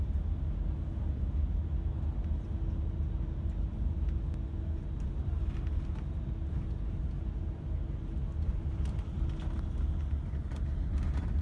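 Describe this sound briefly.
Cabin noise of a moving car: a steady, heavy low road rumble, with a faint hum that fades in and out several times.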